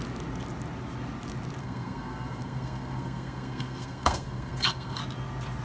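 Steady low hum of a frozen-drink (slushie) dispenser. Two sharp clacks come about four and four and a half seconds in as the cup is worked at the dispenser, and a thin steady tone sets in after the second.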